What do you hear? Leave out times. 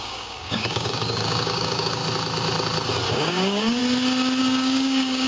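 Webra 61 glow engine in a RamTec ducted fan unit being cranked by a handheld electric starter.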